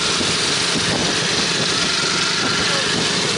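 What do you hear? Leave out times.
Motorcycles and scooters running along a street in a group ride, a steady engine drone throughout.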